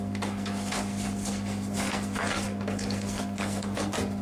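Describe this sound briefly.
Papers being handled and shuffled in hand.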